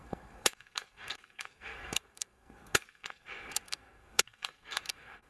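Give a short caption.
Small-bore .22 biathlon rifle firing a series of sharp shots at irregular intervals.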